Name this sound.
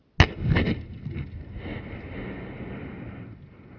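explosion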